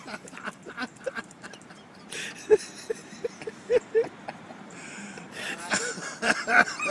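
Collie-type dog barking in short, high yaps, a run of about five at roughly two a second near the middle, as it bays at a bronze statue it treats as a stranger.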